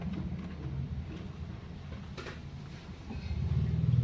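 A low engine hum, steady in pitch, that fades a little and then grows louder near the end, with one faint click about halfway.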